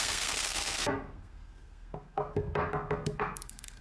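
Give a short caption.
A flip phone shaken inside a plastic zip bag full of dirt and grit.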